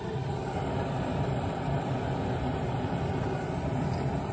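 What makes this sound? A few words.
rumble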